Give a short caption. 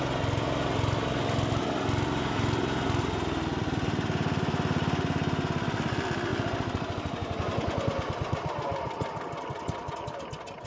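Allis-Chalmers B-1 garden tractor's engine running.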